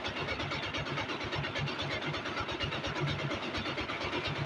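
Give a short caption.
Concrete mixer's small stationary diesel engine running steadily with an even, rapid beat.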